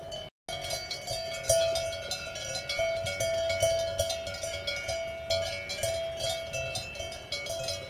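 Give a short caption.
Cowbells on grazing cattle clanking irregularly, many bells ringing at once, the sound broken by short cuts.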